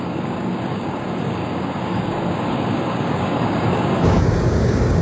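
Toyota Tacoma engine idling steadily at operating temperature while its cooling system is bled of air through a radiator funnel. A deeper low rumble comes in about four seconds in.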